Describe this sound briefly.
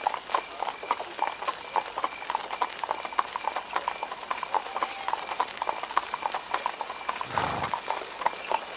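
Horse hooves clip-clopping steadily on hard ground, a continuous dense run of hoof strikes.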